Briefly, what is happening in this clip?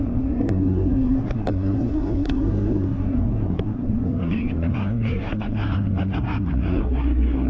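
Aprilia Shiver's V-twin engine running steadily at road speed, heard from on the bike with wind on the microphone.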